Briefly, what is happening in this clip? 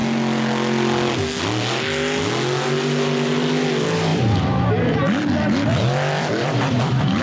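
Mega mud trucks' big engines revving hard as they race through the mud, the pitch climbing and falling over and over.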